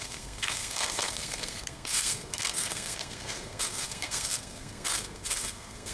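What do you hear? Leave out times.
Gold foil crinkling and crackling under fingers as it is pressed onto slime, in scattered small crackles.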